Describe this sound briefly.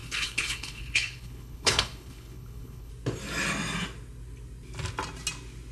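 A silicone spatula knocking and scraping in a nonstick frying pan as strips of fish cake are stir-fried, in scattered clicks over a steady low hum.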